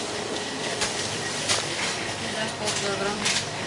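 Inside a small shop: low, indistinct voices, several short sharp handling noises, and a steady low hum underneath.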